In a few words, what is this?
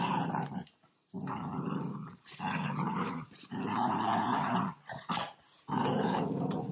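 dog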